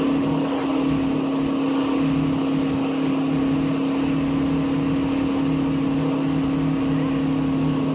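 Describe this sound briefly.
Wakesurf boat's inboard engine running at a steady cruising speed, a constant low drone, over the rush of the churning wake water.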